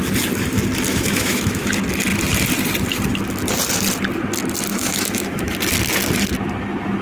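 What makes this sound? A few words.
plastic bag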